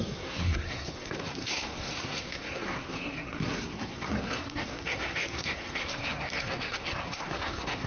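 Dog panting while it mouths a rubber ball close to the microphone, with scattered clicks and handling knocks; the loudest is a thump about half a second in, then a sharp knock a second later.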